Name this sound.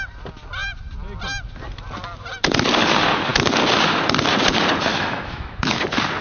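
geese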